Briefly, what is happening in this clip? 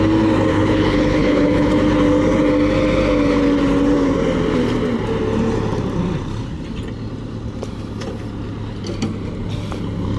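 Kubota tractor's diesel engine running steadily under load as it pulls a disc plough through the field.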